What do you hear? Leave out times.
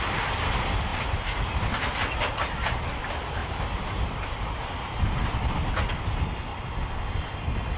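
A long container freight train hauled by an EH500 electric locomotive rolls past close by, its wagons' wheels clattering over the rail joints in a continuous rumble.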